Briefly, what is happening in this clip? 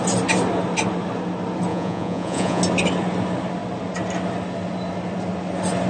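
Hot oil sizzling in a steel kadai as batter-coated potato vadas fry, over a steady low hum, with a few sharp clinks of steel utensils.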